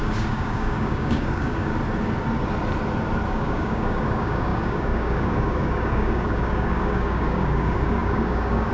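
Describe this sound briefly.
Steady hum and rumble inside a ferris wheel gondola, with a low drone under an even wash of noise.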